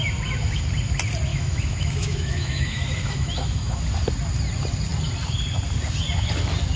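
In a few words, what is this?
ambience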